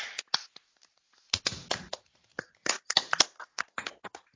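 Scattered applause from several people clapping into their own microphones on a video call: uneven separate claps rather than a steady roll, with a couple of heavier thumps, about one and a half seconds in and near the end.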